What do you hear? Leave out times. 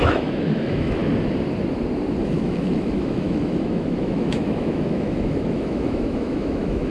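Ocean surf washing up a sandy beach close by, a steady wash of foam and water, with wind buffeting the microphone.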